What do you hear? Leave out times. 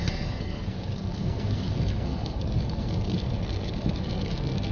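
Car driving on a wet, flooded road, heard from inside the cabin: a steady low rumble of engine and tyres with the hiss of water under the wheels.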